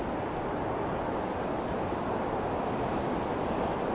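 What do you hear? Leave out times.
Rushing white-water river, a steady roar of fast water over rocks.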